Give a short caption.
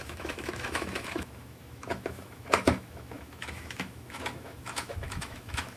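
Hand work on the plastic cyclone of a Dyson V6 vacuum with a small screwdriver: dense irregular clicks, taps and scraping of tool and hands on plastic, with louder knocks now and then.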